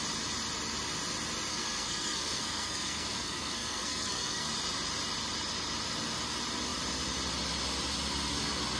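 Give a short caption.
Small propeller plane's engines running with a steady hiss.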